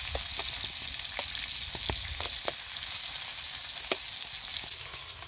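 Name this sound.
frying meat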